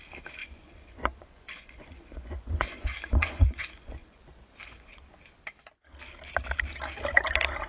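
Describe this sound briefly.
Muffled water sloshing and rumble heard through a submerged camera, coming and going in surges with short breaks between.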